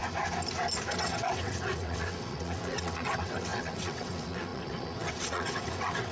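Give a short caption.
Two dogs play-wrestling, panting heavily.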